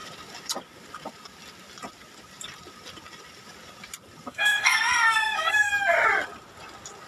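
A rooster crowing once, about halfway through: a call of nearly two seconds that drops in pitch at the end. Faint clicks of eating by hand come before and after it.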